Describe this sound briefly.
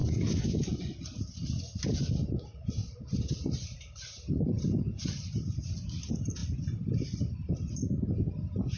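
A cat scuffling and rolling about on a hard floor close to the microphone.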